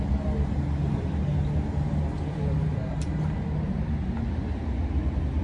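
Steady low rumble of background noise, with faint voices and a single light click about three seconds in.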